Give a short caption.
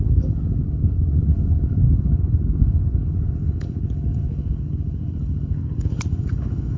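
Wind rumbling on the microphone.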